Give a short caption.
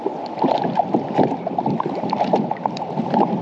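Water lapping and slapping against a bass boat's hull, with wind on the microphone.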